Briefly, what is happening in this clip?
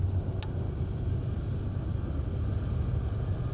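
Diesel locomotives of an approaching Norfolk Southern stack train rumbling low and steady.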